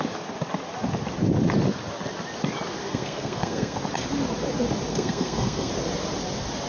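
Hoofbeats of a Haflinger stallion cantering on grass turf, with voices in the background.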